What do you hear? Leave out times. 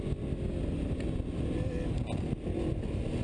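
Aprilia Tuono V4's V4 engine heard from onboard at track speed, over heavy wind rush on the microphone.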